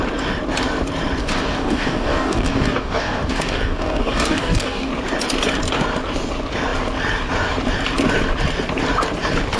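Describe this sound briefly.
Mountain bike ridden hard over a rough dirt trail: a steady rattle and clatter of the bike's parts, with frequent sharp clicks and knocks as it goes over bumps.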